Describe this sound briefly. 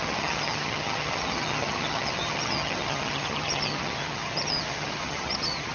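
Steady rush of flowing river water over rocks.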